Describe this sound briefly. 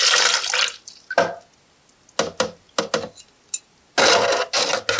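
Liquid being poured into a plastic jug and splashing and sloshing around, in several short bursts with drips and clicks.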